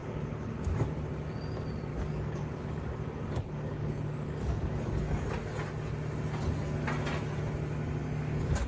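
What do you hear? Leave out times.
Mack LR garbage truck with a Heil Formula 4060 rear loader, its diesel engine running with a steady drone that drops and picks up again a couple of times. Sharp knocks are scattered through it.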